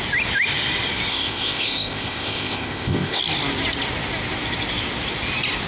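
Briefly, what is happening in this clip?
An animal calling over and over.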